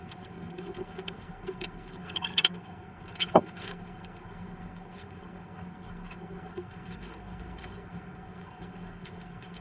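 Pastry brush dabbing and spreading apricot jam over dough on a metal baking tray, with scattered light clicks and knocks from the brush and tray, a small cluster of them about two and a half to three and a half seconds in. A faint steady hum runs underneath.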